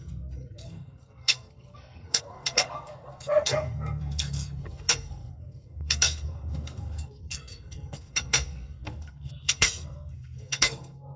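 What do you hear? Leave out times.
Small steel engine parts clinking against each other and against a diesel cylinder head as they are handled and set back in place: a dozen or more sharp metallic clinks at irregular intervals, over a steady low hum.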